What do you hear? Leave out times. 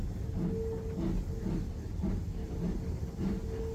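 BR Standard Class 2MT 2-6-0 steam locomotive 78022 working hard up a gradient, heard from the leading carriage.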